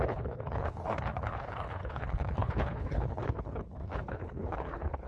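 Strong wind buffeting the phone's microphone, a loud, irregular gusting noise.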